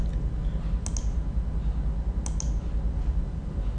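Computer mouse clicking three times, each click a pair of quick ticks, over a low steady hum.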